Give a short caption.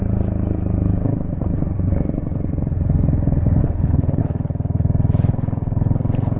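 Yamaha XSR155's single-cylinder four-stroke engine running on the move, picked up by a helmet-mounted camera, its pitch rising and falling with throttle and gear changes.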